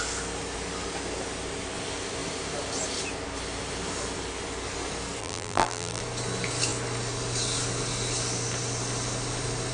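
Steady hiss and hum of dental surgery equipment, with a few short, sharper hisses and a single click about five seconds in.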